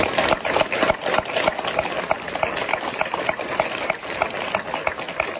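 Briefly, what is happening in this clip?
Audience applause.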